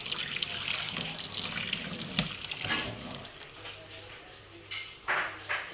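Parboiling water being poured off a pot of chicken gizzards into a stainless steel sink, splashing for about three seconds and then trailing off, with a few light knocks after.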